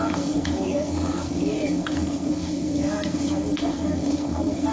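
Diced onions sizzling as they fry in oil in a pot, stirred with a spatula that gives several sharp clicks and scrapes against the pot. A steady low hum runs underneath.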